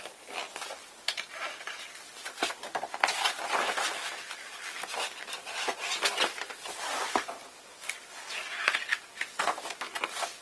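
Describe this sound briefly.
Paper pages of a printed booklet being turned and handled: irregular rustling and crinkling, coming in scattered bursts with short quieter gaps between.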